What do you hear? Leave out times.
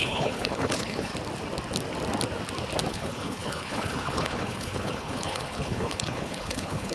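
Road and traffic noise from a car driving along a wet street: a steady hiss of tyres and wind buffeting the microphone.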